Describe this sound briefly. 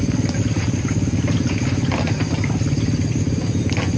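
A steady low, rough drone, with a few faint clicks over it.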